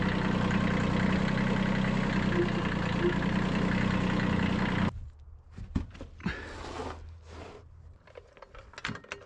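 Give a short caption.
An orange compact tractor's engine starts up and runs while the tractor pushes a pickup truck.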